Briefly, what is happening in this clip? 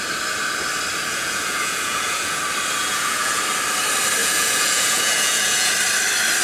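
Small steam tank locomotive drawing its carriages in at low speed, its steam hissing steadily and growing louder as the engine comes alongside.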